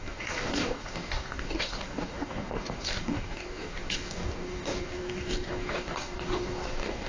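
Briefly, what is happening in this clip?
A person eating close to the microphone: repeated biting and chewing, with wet mouth clicks and crunches coming in quick, irregular succession.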